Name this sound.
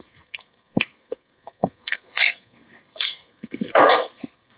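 clicks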